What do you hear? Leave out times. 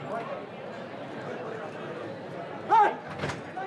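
Crowd murmuring.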